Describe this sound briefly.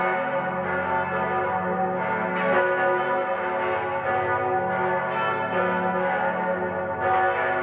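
Full peal of eight church bells, tuned F♯, A, C♯, E, F♯, G♯, A and B (bells 1, 2 and 4 to 9 of a nine-bell ring, bell 3 silent), swinging together with their strokes overlapping in a continuous jangle. It is the festive ringing that calls to a high-feast conventual Mass.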